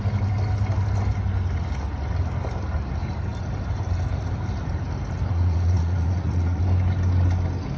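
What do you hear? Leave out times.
Water being poured slowly and steadily from a tilted bucket into another bucket: the clear water decanted off the top of paint wastewater, leaving the settled paint sludge behind.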